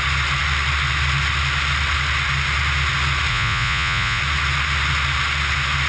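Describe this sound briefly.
Steady rush of wind over an externally mounted GoPro in flight, with the low, even drone of the Pipistrel Virus ultralight's Rotax 912 engine and propeller beneath it, unchanging throughout.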